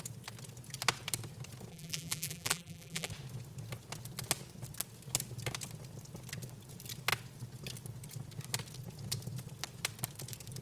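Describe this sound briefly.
Wood fire in an open fireplace crackling, with frequent irregular sharp pops and snaps over a steady low rumble.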